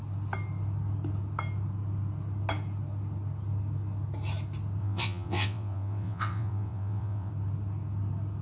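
Dishes clinking several times against a glass mixing bowl as flour is tipped into it; a couple of the knocks leave a short glassy ring. A steady low hum runs underneath.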